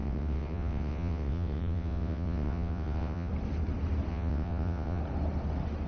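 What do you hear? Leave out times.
Steady low engine drone, even in level throughout, under a wash of outdoor noise.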